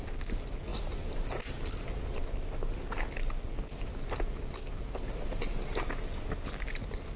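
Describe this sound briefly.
Close-miked chewing and slurping of instant noodles.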